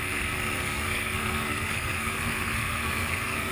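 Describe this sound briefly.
AJP SPR 310 enduro motorcycle's single-cylinder four-stroke engine heard onboard.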